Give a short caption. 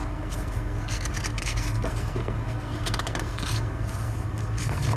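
Paper pages of a bound drawing book being turned by hand, sliding and flicking over one another in a run of short scrapes and clicks, with a steady low hum underneath.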